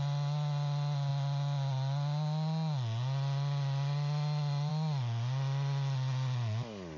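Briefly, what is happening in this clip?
Hyundai Turbo 650 two-stroke chainsaw running at idle.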